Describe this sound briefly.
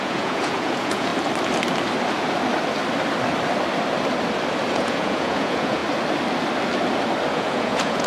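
Steady rush of a river flowing through the valley below.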